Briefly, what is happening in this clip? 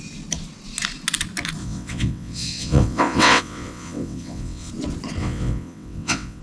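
Small clicks and taps of hands handling a guided knife sharpener's magnetic holder and its adjustable plate.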